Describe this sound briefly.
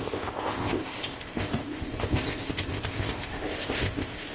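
Irregular rustling and crinkling of packaging being handled close to the microphone, with scattered light knocks.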